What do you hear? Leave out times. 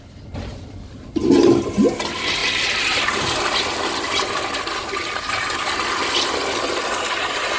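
Toilet flushing.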